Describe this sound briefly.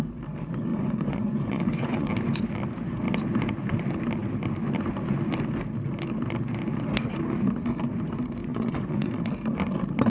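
Mountain bike with wide knobby tyres rolling along a dirt trail, heard from a camera mounted on the bike: a steady low rumble of tyres on the ground, with frequent clicks and rattles over bumps.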